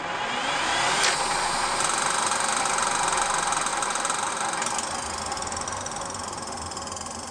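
GTD-350 helicopter turboshaft engine being cranked by its electric starter: a click, then the whine and rush of the turbine winding up over a couple of seconds and spinning steadily, easing slightly about halfway through.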